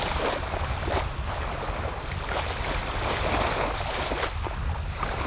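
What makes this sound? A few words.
ocean waves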